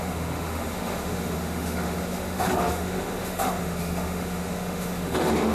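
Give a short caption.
Engine running steadily at idle, a low even hum heard from inside a vehicle cabin. A few brief louder sounds break over it.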